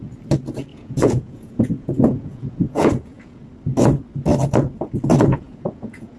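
Kitchen knife chopping a red onion on a plastic chopping board: irregular sharp knocks of the blade hitting the board, about one or two a second.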